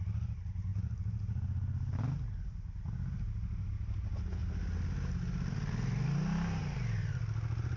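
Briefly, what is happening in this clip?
Twin-cylinder adventure motorcycle engines.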